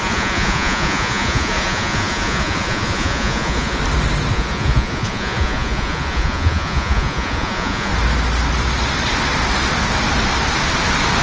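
Heavy rain and city street traffic blended into a steady wash of noise, with a louder low rumble swelling a few times in the middle.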